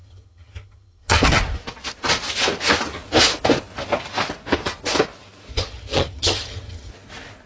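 A quick, irregular run of light knocks and clatters that starts after about a second and a half of silence and thins out near the end.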